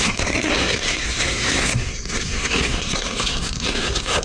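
Crinkling and rustling of a VASTLAND ground sheet being handled, with a few sharper crackles; it stops near the end.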